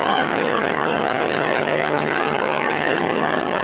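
Many voices talking over one another at once: a steady stream of indistinct chatter with no single voice standing out.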